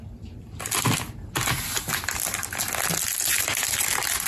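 Plastic wrapper of a baseball card fat pack crinkling and tearing as it is handled and ripped open by hand. It starts about half a second in and grows busier.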